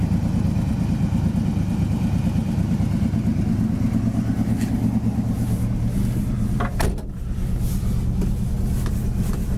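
1968 Pontiac GTO's 400 four-barrel V8 idling steadily, with a single thump about seven seconds in.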